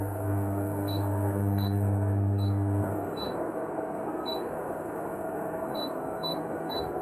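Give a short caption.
Ailipu ALP-12 induction hob's touch keys beeping as they are pressed.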